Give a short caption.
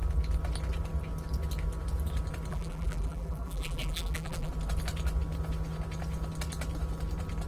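Scattered light clicks and taps over a steady low hum.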